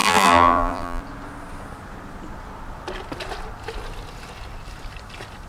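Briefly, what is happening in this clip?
Fuel trickling from a steel jerrycan through a funnel into the tank of a small Johnson outboard motor.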